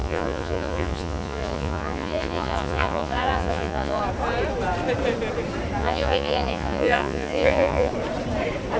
Soundscapes > Urban
Calpe Market 6
people, street, field-recording, Tascam-DR-40X, spanish, market, voices, chatter